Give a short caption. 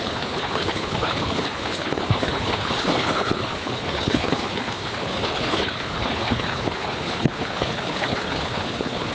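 Heavy rain falling steadily on the tent's tarp overhead: a dense, even patter of drops.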